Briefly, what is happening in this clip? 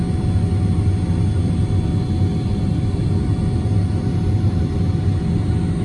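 Steady cabin noise inside a Boeing 777-300ER climbing out: a constant low rumble of its GE90 engines and the airflow past the fuselage, with a few faint steady tones above it.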